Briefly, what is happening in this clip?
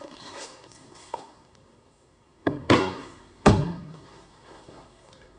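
Handbag and laptop being handled on a desk: several thunks as they are moved and set down on the tabletop.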